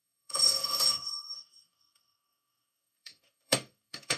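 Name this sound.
telephone bell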